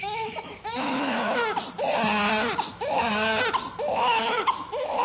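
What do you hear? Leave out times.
Newborn baby crying: a few quieter whimpers.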